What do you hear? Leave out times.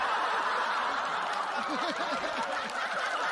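A large studio audience laughing loudly: many voices at once, a dense, steady wave of laughter.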